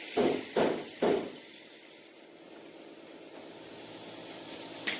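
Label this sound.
angle grinder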